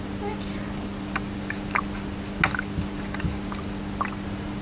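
Small splashes and drips of bathwater in a tub as hands wash a wet Pomeranian puppy standing in it, a few scattered sharp splashes, the loudest about two and a half seconds in. A steady low hum runs underneath.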